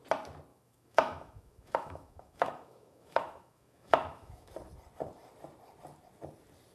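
Chef's knife dicing crimini mushrooms on a wooden cutting board: six sharp knocks of the blade on the board, each about three-quarters of a second apart, then a run of quicker, softer taps near the end.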